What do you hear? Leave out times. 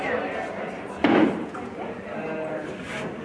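Spectators talking in a hockey rink.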